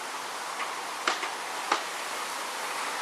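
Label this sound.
traffic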